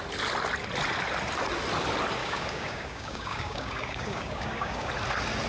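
Calm shallow sea water sloshing around a person wading, with wind rumbling on the microphone.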